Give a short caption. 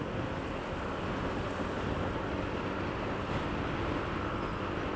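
Honda Beat 110 FI scooter's single-cylinder engine running steadily while riding, heard under steady wind rush on the microphone.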